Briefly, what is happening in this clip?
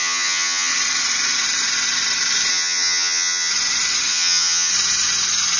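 Small electric motors in a working model display whirring steadily, a high hiss over a low hum.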